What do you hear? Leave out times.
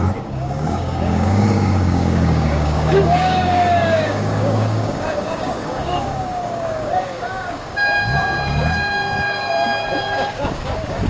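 A crowd chatters and laughs in the open while a vehicle engine works as a flooded ute is dragged out of deep water.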